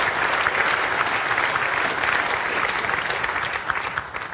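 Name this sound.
applause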